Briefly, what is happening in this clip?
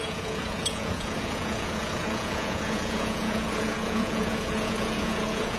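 Diesel engine of a truck-mounted water-well drilling rig idling steadily.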